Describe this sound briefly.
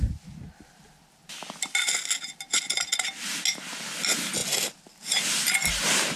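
A metal digging knife scraping and chopping through gritty dirt, in two bursts, with many sharp clinks and short ringing tones as the blade strikes grit and stones.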